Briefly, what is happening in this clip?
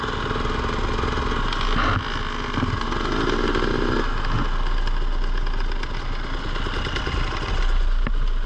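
Dirt bike engine running on a trail ride, its pitch rising and falling as the throttle opens and closes, with the clatter of the bike over rough ground and a few sharp knocks.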